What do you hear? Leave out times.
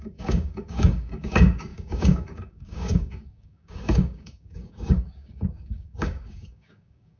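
Kitchen knife slicing a carrot on a wooden chopping board: quick repeated cuts, each ending in a knock of the blade on the wood, in runs broken by short pauses.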